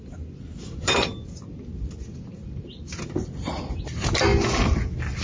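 Hands working a serpentine belt off the crankshaft pulley, with light metallic clinks and scrapes: a sharp clink about a second in and the loudest clatter about four and a half seconds in.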